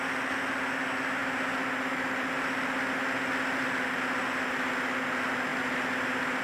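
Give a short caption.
Electric motors and propellers of a HEEWING T2 Cruza VTOL tilt-rotor plane in forward flight: a steady drone heard onboard, with airflow rushing over the microphone.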